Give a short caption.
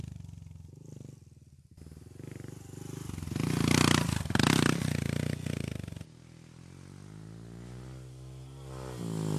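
Honda Trail 125 (CT125) single-cylinder engine running through a Yoshimura Race Cyclone straight-through full exhaust.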